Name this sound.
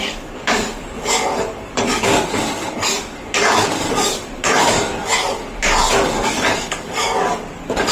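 spatula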